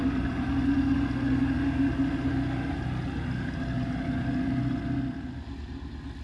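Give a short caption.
Ikarus C42 microlight's propeller engine running at taxiing power as the aircraft rolls past and away.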